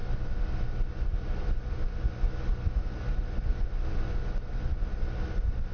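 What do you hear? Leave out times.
Hitachi air-conditioner outdoor unit running loud: a steady hum from the compressor and fan with a fast, continuous rattling clatter. The uploader takes the noise for a fault in the unit.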